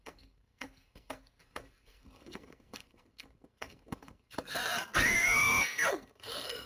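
Light clicks and taps from small plastic toy figurines being handled and set down. About four and a half seconds in comes a very loud, high squeal lasting about a second and a half, its pitch sliding up and then down, loud enough to distort.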